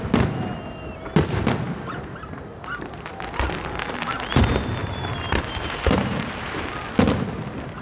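Aerial fireworks shells bursting overhead, about ten sharp bangs roughly a second apart, with crackling between them.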